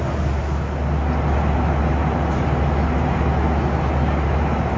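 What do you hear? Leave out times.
Steady cabin noise inside a Boeing 737-400, from its CFM56-3 jet engines and the airflow, a loud even rumble with a low hum.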